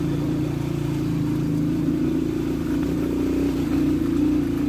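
Motorcycle engine running at a steady pitch while riding.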